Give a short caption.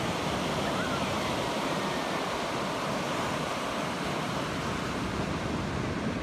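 Ocean surf breaking and washing up a sandy beach: a steady rushing hiss.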